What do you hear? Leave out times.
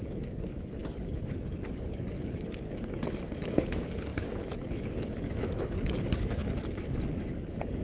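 Giant Glory downhill mountain bike speeding down a dirt trail: a steady muffled rumble of wind and tyres on loose dirt, with the bike rattling and a few sharp knocks from trail impacts or chain slap, heard through a helmet-mounted GoPro.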